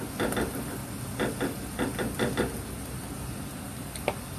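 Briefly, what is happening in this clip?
Metal utensil tapping against a nonstick frying pan while prodding frying sweet potato hash browns: several runs of short light taps, a single tap.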